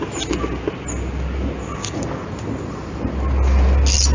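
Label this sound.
ratchet wrench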